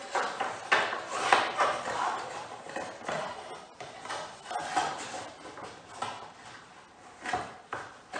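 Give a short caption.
Scalextric plastic track sections and their raised support pieces being handled and fitted together on a wooden floor: irregular rubbing and scraping with small clicks and knocks.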